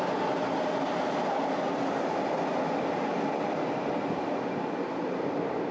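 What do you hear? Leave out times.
São Paulo Metro Line 1 train pulling out of the station, its traction motors giving a rising whine that climbs in pitch and grows louder as it gathers speed.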